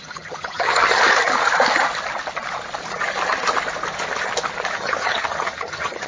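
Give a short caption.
Water trickling and splashing in a koi pond as a crowd of koi churn the surface.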